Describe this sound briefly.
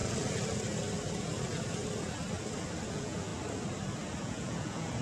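Steady outdoor background noise.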